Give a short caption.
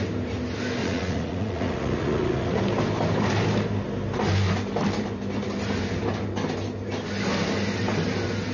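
Industrial sewing machine stitching fabric in several short runs with pauses between them, over a steady motor hum.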